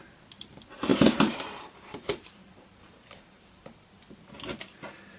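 Acrylic quilting ruler and fabric block handled on a cutting mat while a block is squared up: a short scraping burst about a second in, then a few light clicks.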